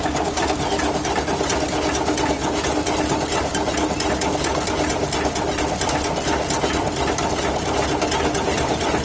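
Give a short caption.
1902 Loco Cycle steam motorcycle's steam engine running, its exhaust steam chuffing in a fast, steady rhythm with a hiss.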